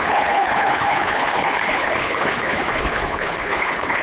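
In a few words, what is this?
audience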